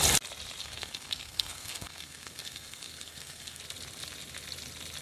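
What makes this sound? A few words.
frying meat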